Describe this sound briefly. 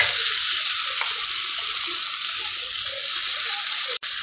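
Spoonfuls of moong dal batter frying in hot oil in a shallow pan.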